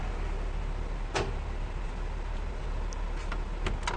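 Blizzard wind rumbling low and steady on the microphone, with a few sharp ticks, the loudest about one and a half seconds in and a small cluster near the end.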